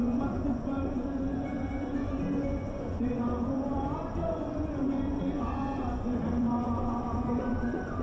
Pipariya, Madhya Pradesh, Inde - From the platform at the train station